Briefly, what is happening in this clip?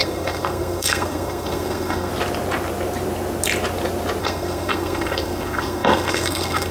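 Close-up chewing of a mouthful of fettuccine, with small wet mouth clicks, over a faint steady hum.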